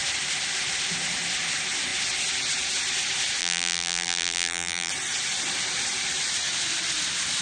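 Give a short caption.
Adhesive tape slitting and rewinding machine running, winding clear packing tape onto rows of cores on two shafts.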